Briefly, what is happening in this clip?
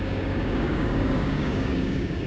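Large tractors driving past one after another, their diesel engines running with a low hum that swells as each one goes by.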